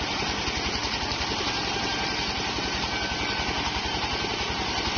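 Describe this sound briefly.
Stationary diesel engine running steadily, driving a portable bandsaw sawmill as its band blade cuts waru (sea hibiscus) planks, the cutting noise steady over the engine.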